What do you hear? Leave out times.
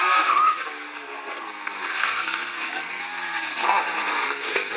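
Sport-bike engine revving hard during stunt riding, its pitch swooping up and down again and again.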